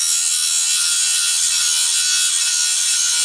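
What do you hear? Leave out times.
MtiolHig 20V brushless cordless angle grinder, its abrasive disc grinding a steel air-hammer chisel.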